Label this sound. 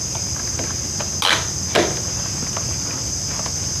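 insects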